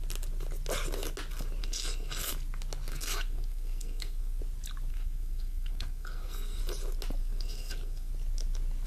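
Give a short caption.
Close-up eating sounds of raw crab: irregular crisp cracks as the shell of a crab leg is bitten open, between chewing of the meat.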